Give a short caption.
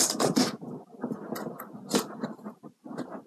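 A cardboard box being opened by hand.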